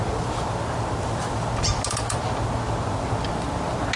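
Torque wrench ratcheting on the Vanos solenoid's mounting bolt as it is tightened to 75 inch-pounds. There is a quick run of about four clicks about two seconds in and a single click near the end.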